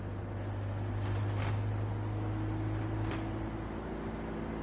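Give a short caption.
Single-deck bus's diesel engine droning under way, heard from inside the passenger saloon.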